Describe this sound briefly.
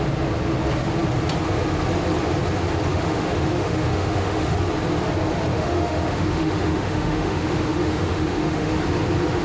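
Steady low roar of commercial kitchen equipment.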